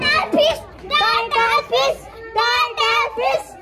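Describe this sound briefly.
A group of children shouting and cheering in short, high bursts.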